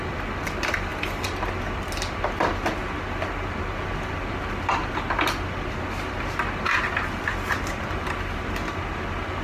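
Computer keyboard keys being pressed in irregular, scattered clicks, with a few louder taps in the middle stretch.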